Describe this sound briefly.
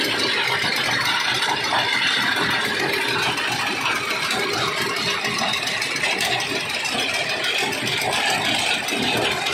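Mobile rock crusher running: a steady engine drone under a continuous rattle of stone going through the machine.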